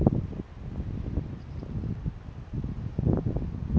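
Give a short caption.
Wind buffeting the microphone in irregular gusts.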